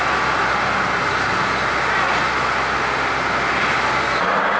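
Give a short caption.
Steady running of heavy diesel works vehicles: a lorry-mounted crane's engine.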